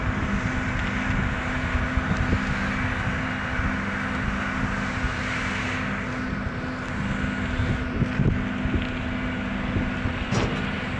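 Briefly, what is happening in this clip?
Wind buffeting the phone's microphone over a steady engine hum from vehicles and machinery on the road.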